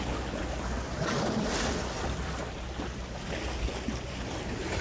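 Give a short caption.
Sea waves washing against a rocky shore, with wind buffeting the microphone.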